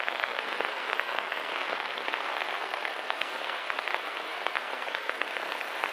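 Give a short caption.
Engine, propeller and wind noise of a single-engine light airplane on landing, heard as a loud, steady, rough rush.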